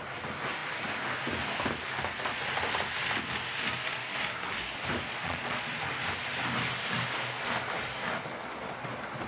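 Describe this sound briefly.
Hornby model train running around a layout.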